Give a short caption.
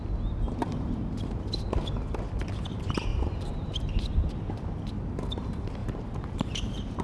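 Tennis ball being hit and bounced on a hard court: short sharp racket strikes and ball bounces scattered throughout, with shoe scuffs, over a steady low rumble.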